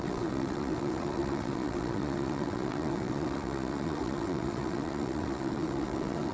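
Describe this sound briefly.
Cabin noise of a Boeing 747-400 taxiing, heard from a window seat over the wing.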